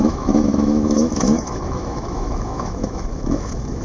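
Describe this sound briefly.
Dirt bike engine being ridden hard off-road, its revs rising and falling over and over as the throttle is worked, with clattering knocks mixed in.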